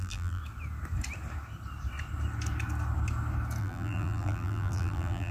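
Scattered short bird chirps over a low steady hum of outdoor background noise, with a few faint clicks.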